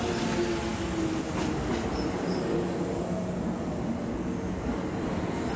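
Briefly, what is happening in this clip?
Kintetsu 2800-series electric train, coupled to a 1233-series set, pulling into the station.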